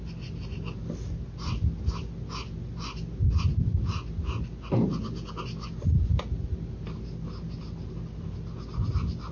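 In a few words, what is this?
marker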